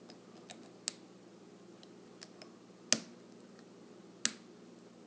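Sparse, sharp metallic clicks from a hook pick lifting the pins of a six-pin padlock under tension, about six clicks over several seconds, the loudest about three seconds in. The pins are being set one by one, and the last click comes just as the lock drops into a false set.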